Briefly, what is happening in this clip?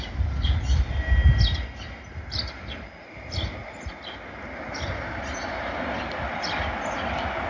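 Birds chirping in short, repeated high calls.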